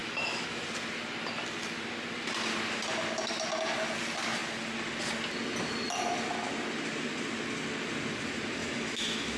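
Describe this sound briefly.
Glass syrup bottles and other kitchenware being handled on a countertop: scattered light taps and clinks, some ringing briefly.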